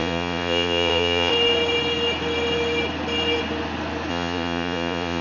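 A horn sounds about half a second in and is held for about three seconds, broken twice near its end. Under it runs the steady low drone of the amphibious excavator's diesel engine.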